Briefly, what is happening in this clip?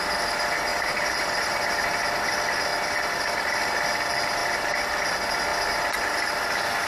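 WEG electric motor driving a Fenner gearbox, running steadily with a whine of several held tones.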